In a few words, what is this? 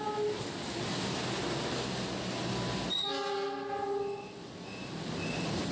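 train horn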